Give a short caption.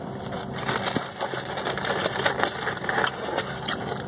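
Close-up chewing of a crispy fried chicken strip: irregular crunches and small mouth clicks.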